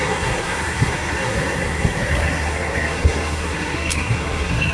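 Distant motorboat engine droning steadily, with wind rumbling on the microphone. A couple of light knocks near the end, footsteps on wooden boards.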